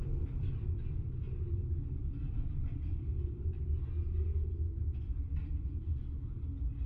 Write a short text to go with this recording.
metallic fence quarding falloow deers territory. a pair of diy contact microphones.